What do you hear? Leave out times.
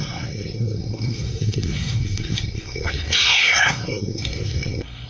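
Black-and-white domestic cat meowing.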